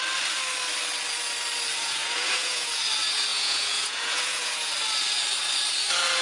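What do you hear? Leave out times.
Angle grinder with an abrasive disc grinding a steel blade: the motor whines steadily, its pitch dipping each time the disc bears on the steel.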